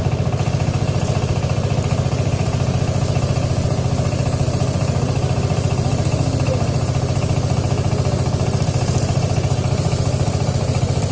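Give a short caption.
Single-cylinder S195-type diesel engine of a ride-on power tiller converted to a mower, running steadily with an even, rapid firing beat as it drives the cutter through tall grass.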